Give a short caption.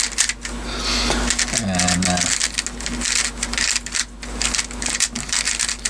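YJ ChiLong 3x3 speedcube being turned quickly by hand.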